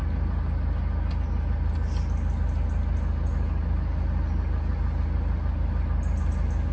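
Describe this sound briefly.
A narrowboat's diesel engine running steadily while under way, a low even rumble.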